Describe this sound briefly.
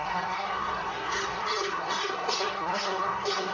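Semi-truck air horns blaring in several held notes at once.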